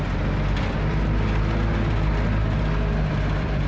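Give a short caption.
Engine of a Mercedes-Benz 1113 truck loaded with soybeans, running steadily with its pitch wavering a little, heard from the cab as it rolls down a rough dirt road. The body rattles constantly over the bumps.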